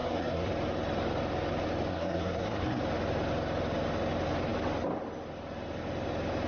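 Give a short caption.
Doosan DBC 130 CNC horizontal boring mill running under power: a steady mechanical hum with several steady tones.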